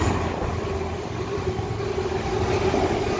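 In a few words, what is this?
freight train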